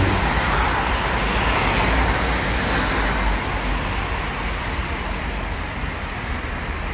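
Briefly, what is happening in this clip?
City street traffic: cars and other motor vehicles driving past.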